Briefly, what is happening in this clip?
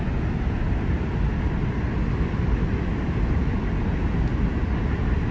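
Steady rushing roar of water pouring through the spillway dam gates and churning down the channel, even and unbroken throughout.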